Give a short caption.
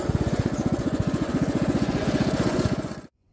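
DuroMax XP7HPE 212cc single-cylinder engine, with its governor bypassed, running under load on a mini bike being ridden, its rapid, even exhaust pulses mixed with wind noise.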